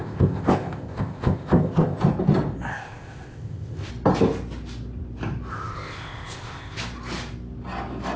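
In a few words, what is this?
hand tool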